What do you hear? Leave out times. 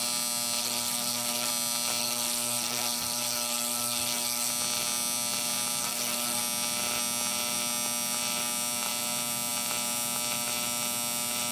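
AC TIG welding arc on aluminum plate: a steady electric buzz over a bright high hiss.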